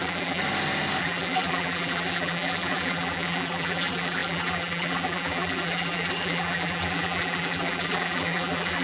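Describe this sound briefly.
Kioti CK3510 compact tractor's diesel engine running at a steady, even speed while the tractor is driven slowly and steered.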